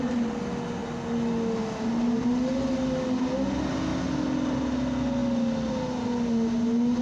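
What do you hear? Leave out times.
The engine of a MAN Lion's City G articulated bus running under way, heard inside the bus cabin. The engine is a CNG-fuelled MAN E2876 straight-six. It makes a steady drone whose pitch wavers up and down a few times.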